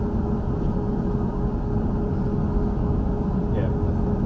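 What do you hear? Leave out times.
Cabin noise inside a Class 444 Desiro electric multiple unit pulling away from a station: a steady low rumble from the running gear with a constant hum, and a few light clicks and rattles.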